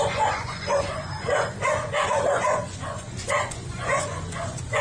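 A dog barking repeatedly, about two barks a second with a short pause midway, over a steady low hum.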